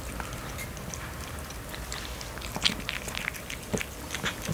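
A cat chewing a treat: faint, scattered crunching clicks, a small cluster about three seconds in and a few more near four seconds.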